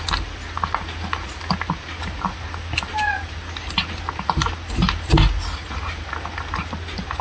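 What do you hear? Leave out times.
Cat eating dry kibble from a plastic bowl: faint, irregular small crunches and clicks of chewing.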